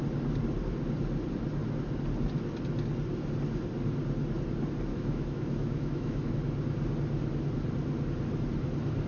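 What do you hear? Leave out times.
Steady low drone of a car's engine and tyres, heard from inside the cabin while driving on a snow-covered road.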